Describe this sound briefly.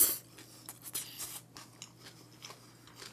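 A person eating close to the microphone.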